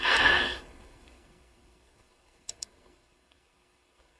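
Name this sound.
sigh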